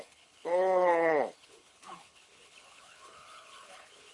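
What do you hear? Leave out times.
Red deer stag roaring in the rut.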